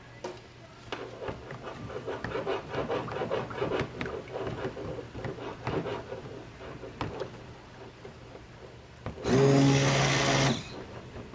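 Stick blender mixing cold process soap batter in a plastic tub. First it is stirred by hand with the motor off, its head clicking and rattling against the tub. Then the motor is pulsed: one burst of about a second and a half, then two quick bursts near the end.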